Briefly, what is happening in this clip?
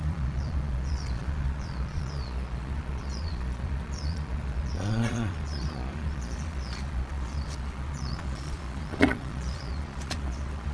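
A steady low mechanical hum, like a motor running.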